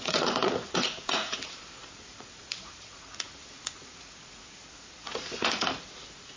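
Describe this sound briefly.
Ratcheting 10 mm socket wrench clicking in quick runs as the fog light's mounting screw is backed out, with short pauses between the runs.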